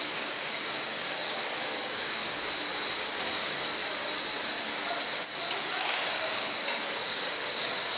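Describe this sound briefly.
Billet continuous casting machine running: a steady, loud hissing rush with a constant high whine over it.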